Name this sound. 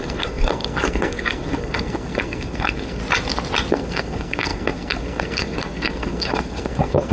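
chewing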